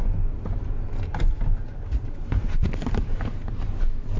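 Several sharp knocks and clicks over a low rumble, from a person moving from the driver's seat of an Isuzu MU-7 to its rear door and opening it, with a brief rattle about three seconds in.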